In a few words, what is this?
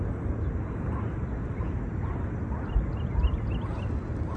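ambience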